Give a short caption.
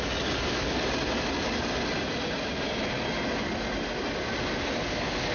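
Freight cars (tank cars, covered hoppers and boxcars) rolling past on the track, a steady rumble of steel wheels on the rails.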